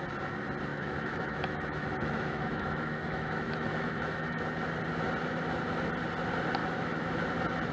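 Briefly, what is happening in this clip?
Lexmoto Milano scooter's engine running steadily at cruising speed, mixed with wind and road noise.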